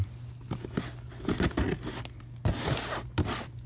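Utility knife slicing through clear packing tape on a cardboard box: short tearing, rasping strokes with scattered sharp clicks of the blade and cardboard.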